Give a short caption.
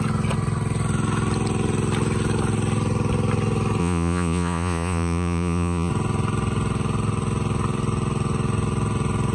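Small engine-driven water pump running steadily, pumping water out of the pond; its pitch and level stay constant.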